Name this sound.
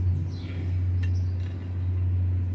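machine hum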